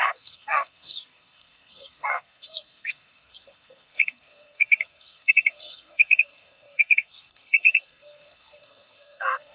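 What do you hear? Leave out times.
Female common quail (batair) calling.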